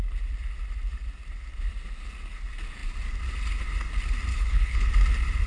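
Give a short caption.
Dog sled running over packed snow.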